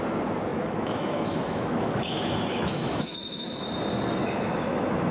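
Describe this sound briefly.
Basketball game sounds echoing in a gym: the ball bouncing and sneakers squeaking on the court in short high chirps.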